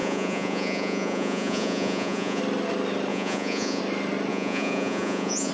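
A steady low hum with short, high chirping calls every second or so; the sharpest call comes about five seconds in.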